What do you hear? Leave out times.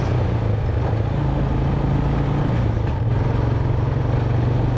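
Honda Recon 250 ATV's single-cylinder four-stroke engine running steadily under way on a rough dirt trail, its low engine note holding even throughout.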